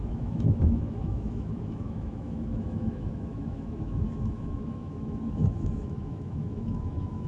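Low, steady rumble of a car's road and engine noise heard inside the cabin, with a couple of louder thumps about half a second in.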